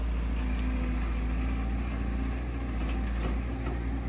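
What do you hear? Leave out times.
Diesel engine of a Sumitomo SH long-reach excavator running steadily under working load as the arm swings, dumps mud and reaches back into the river.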